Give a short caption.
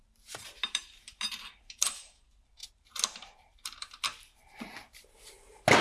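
Pliers and steel drum-brake parts (the self-adjuster wedge, strut and springs) clicking and clinking as they are worked into place.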